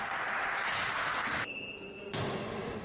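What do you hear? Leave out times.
Volleyball game in a gym.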